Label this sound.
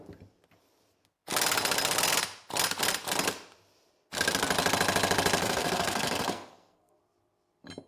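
impact wrench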